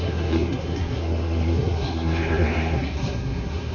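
A single short bleat about two and a half seconds in, over a steady low hum.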